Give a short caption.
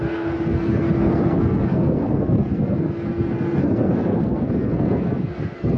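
Boeing 767 airliner's jet engines running at high power as it rolls along the runway: a dense, loud rumble mixed with wind buffeting the microphone.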